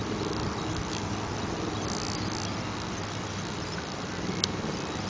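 Distant thunder rumbling on without a break, a low steady roll, with two sharp clicks near the end.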